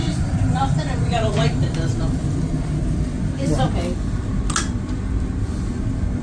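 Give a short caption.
Steady low hum and rumble of a cruise ship cabin's air handling.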